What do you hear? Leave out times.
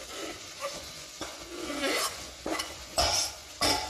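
Sliced onions scraped with a knife off a plastic cutting board into a pot of hot olive oil and butter, sizzling as they land. Several sharp knocks and scrapes of the knife on the board and the pot.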